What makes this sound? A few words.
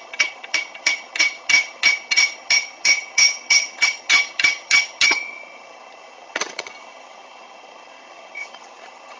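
hammer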